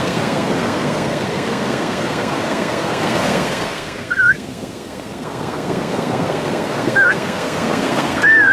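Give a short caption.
Ocean surf washing up a sandy beach, the rush of foam swelling and easing with each wave.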